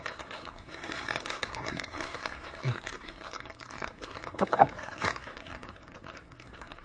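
Crinkling and crackling of a small kit packet being handled and pulled at as someone tries to get it open.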